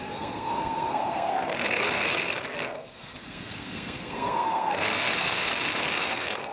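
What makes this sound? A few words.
aircraft engine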